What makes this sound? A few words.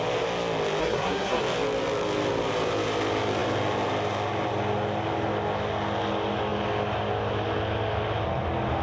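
race car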